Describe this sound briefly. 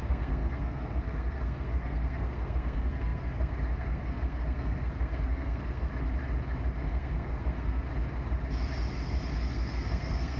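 GE ES44AC diesel-electric locomotive idling with a steady deep rumble from its GEVO-12 four-stroke V12 diesel engine.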